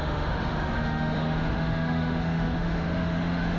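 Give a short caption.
Cummins diesel of a 1984 Freightliner cab-over running under load as the truck pulls a loaded grain trailer, with wind and gravel-road noise at a mirror-mounted microphone.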